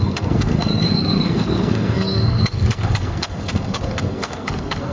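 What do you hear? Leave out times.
Crisp fried snacks crushed by hand inside a plastic bag: a dense, irregular run of sharp crackles, crunches and plastic crinkling.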